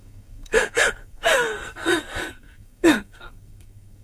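A woman's shaky, gasping breaths in distress, about six short intakes and sobs in a row, some falling in pitch, the last one about three seconds in.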